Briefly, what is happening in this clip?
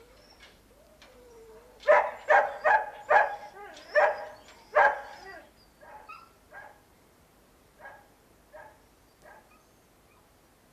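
Caged dogs barking in repeated volleys of quick barks, with pauses between volleys.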